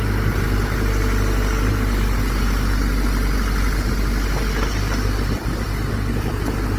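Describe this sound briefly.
Mecalac 12MX wheeled excavator's diesel engine running under load as it digs and dumps soil.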